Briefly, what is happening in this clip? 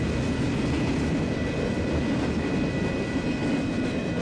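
Union Pacific double-stack intermodal freight train rolling past at close range: a steady rumble and rattle of container well cars and wheels on the rails, with a steady high ringing tone over it.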